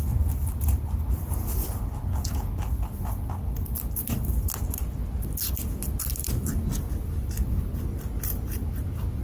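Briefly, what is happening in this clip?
A lop-eared rabbit chewing a crisp green stalk.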